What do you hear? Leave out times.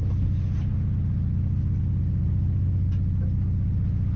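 Fishing boat's engine running steadily with a low, even drone.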